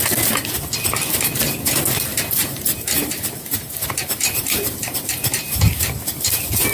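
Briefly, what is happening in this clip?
Small hand hoe scratching and rustling through dry mulch, working freshly scattered mustard seed into the bed, with a steady run of irregular scrapes and clicks.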